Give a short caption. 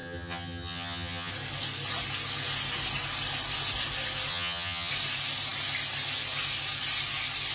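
Lamb steaks sizzling as they sear in a hot frying pan.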